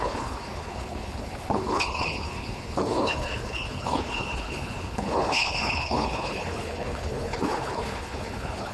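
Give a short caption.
Tennis balls being struck by rackets and bouncing on a hard court.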